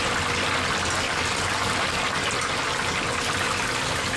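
Hot oil in a cast-iron cauldron deep-frying a whole chicken: a steady sizzle and bubble with many small crackles.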